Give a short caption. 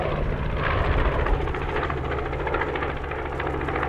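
B-25 Mitchell bomber's twin Wright R-2600 radial piston engines and propellers droning past in a flyby.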